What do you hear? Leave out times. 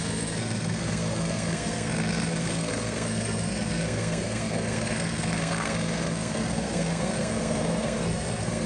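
Air rescue helicopter running on the ground, engines and rotor making a steady loud drone with a thin high whine above it.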